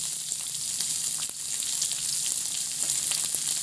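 Hot oil sizzling steadily in a kadhai as chopped onion is tipped in on top of frying green chillies, with a few faint ticks among the hiss.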